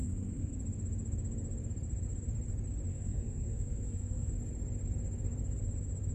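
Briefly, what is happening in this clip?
A steady, high-pitched insect drone runs without a break over a low rumble.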